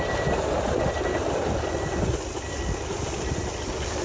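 Reversing alarm of a snow-clearing vehicle, a single high beep repeating about once a second and fading out after about three seconds, over a steady low engine rumble.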